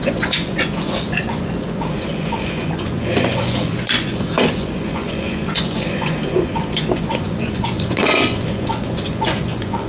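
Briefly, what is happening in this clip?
Table eating sounds: crackers crunching and cutlery and dishes clinking in scattered short knocks.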